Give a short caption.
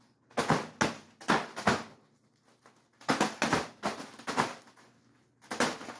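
Spinning ceiling fan blades repeatedly slapping a foil birthday balloon.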